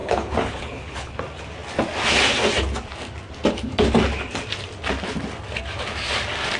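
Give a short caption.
Packaging being handled: rustling, scraping and scattered knocks as dark foam packing inserts are lifted out of a cardboard box and the box is moved about.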